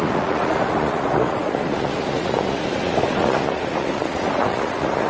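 Black Sea surf breaking on a pebble beach: a steady, loud rush of waves with a few brief swells, mixed with wind buffeting the microphone.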